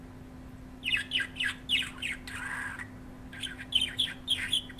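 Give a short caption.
Pet budgerigar chattering: rapid bursts of high warbles, chirps and squawks, the speech-like chatter of a talking budgie.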